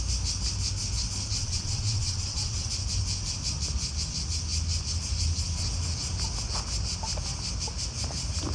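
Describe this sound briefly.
Steady chorus of insects in the trees: a continuous high buzz with rapid pulsing, with a low rumble underneath.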